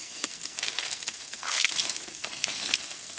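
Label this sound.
dry leaves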